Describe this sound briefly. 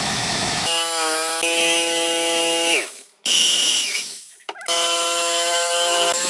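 Makita 4327 jigsaw cutting through a thick wooden board.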